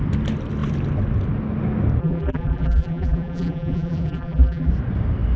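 Steady low rumble of wind buffeting the body-worn camera microphone, with light scattered rustles and clicks of a jacket sleeve brushing the camera while a fish is handled.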